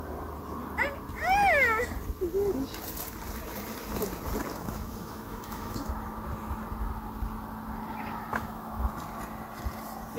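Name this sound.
child voice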